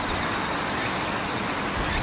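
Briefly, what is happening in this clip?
Outdoor ambient noise: a steady rush like distant road traffic.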